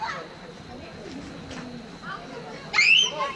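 Children's voices calling and chattering across a ball field, with one loud, high-pitched shout rising in pitch about three seconds in.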